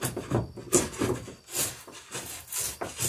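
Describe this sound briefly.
Drawknife paring the edge of a wooden dory plank to cut the stern bevel: runs of short, quick scraping cuts in the wood, with brief pauses between runs.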